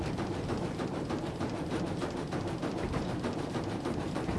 Inside the mill on the roof floor. The sound of a mechanic that is called Plansichter. Two wooden boxes that filter the floor and constantly swing on bamboo sticks.
Enscherange, Rackesmillen, Plansichter
Im Dachgeschoß der Mühle. Das Geräusch einer Konstruktion die Plansichter genannt wird. Zwei hölzerne Boxen die dazu dienen das Mehl zu filtern und mittels Unwuchtantrieb in ständiger Schwingung gehalten, an Bambusstangen befestigt sind.
Dans le moulin, à l’étage sous le toit. Le bruit du mécanisme intitulé planchister. Deux caisses en bois qui filtrent la farine en se balançant régulièrement sur des bâtons de bambou.
Enscherange, Luxembourg, 23 September 2011